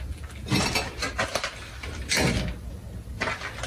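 Light knocks and scrapes of handling on a brick stove surround as a spirit level is set on the top course of bricks, with one sharper knock a little past two seconds in.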